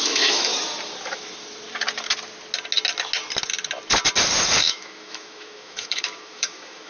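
Cordless drill motor running and winding down as the trigger is released, followed by a scatter of sharp mechanical clicks and rattles with one loud clack about four seconds in.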